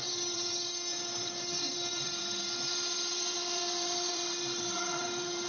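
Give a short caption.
CNC router spindle milling a stone slab: a steady high whine over a grinding hiss.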